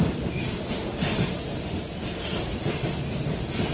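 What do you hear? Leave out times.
Suburban electric train running, heard from inside the carriage: a steady low rumble of wheels on the rails with occasional clacks over the rail joints.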